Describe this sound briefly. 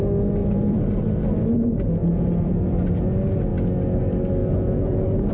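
N3-class rally car engine at high revs, heard from inside the cabin.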